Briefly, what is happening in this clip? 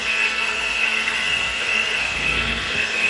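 Electric hand mixer running steadily, its beaters whirring through cake batter in a bowl, with a constant high-pitched whine.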